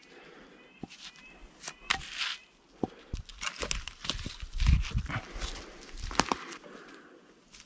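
Footsteps crunching over twigs and leaf litter on a forest floor, with scattered light knocks of wood sections being handled, busiest in the second half.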